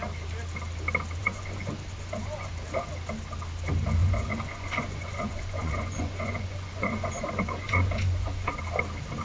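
Steady low rumble of wind and water around a small fishing boat at sea, with scattered small clicks and knocks from the anglers handling their rods and reels.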